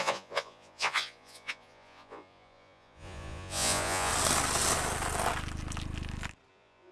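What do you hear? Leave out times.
A car tyre rolling over and crushing objects one after another, with clusters of sharp cracks and snaps and two longer stretches of dense crunching. The items include a plastic dustpan, a cardboard gift box and a heap of round green fruits.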